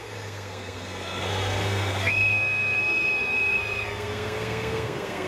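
Tractor engine running steadily, its note rising slightly and then easing off, while a long, shrill, single-pitch whistle sounds for nearly two seconds near the middle.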